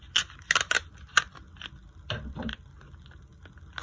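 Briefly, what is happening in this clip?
Clear sticky tape being pulled off its roll and torn.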